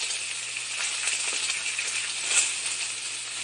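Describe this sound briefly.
A steady crackling sizzle with scattered small pops, over a faint low hum.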